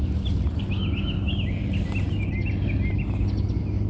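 A songbird singing a rapid, chattering run of short chirping notes, over a steady low rumble.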